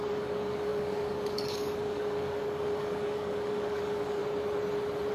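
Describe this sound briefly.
Barge sand-unloading machinery running with a steady hum and one constant droning tone, under a continuous rushing noise of the wet sand load being unloaded. A few faint, brief clinks come through now and then.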